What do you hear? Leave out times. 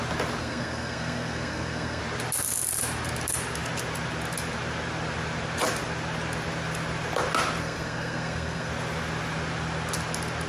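Scattered short knocks, clicks and brief scrapes of a plastic wallpaper smoother being worked over cork wallcovering, over a steady low hum.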